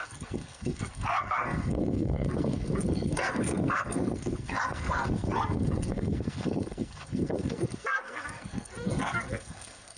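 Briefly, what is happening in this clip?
Several dogs barking and yipping in short bursts as they chase each other in play, over a steady low rumble.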